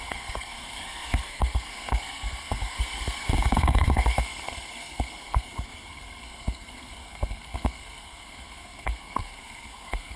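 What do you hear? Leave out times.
Kayak running river rapids.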